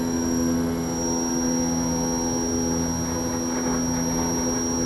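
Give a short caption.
TRAK Toolroom Machining Center's spindle running an end mill through a helical-drilling cut in CNC run, dry without coolant at reduced speed.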